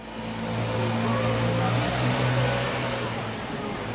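A motor vehicle engine's steady low hum over outdoor street noise, fading in from silence at the start.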